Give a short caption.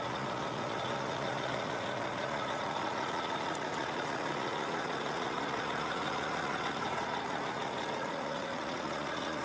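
A Volvo L220F wheel loader's six-cylinder diesel engine idling steadily.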